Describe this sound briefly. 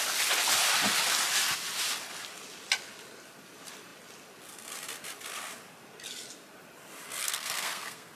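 Hands scraping and scooping granular snow off a sandstone boulder into a wooden bowl.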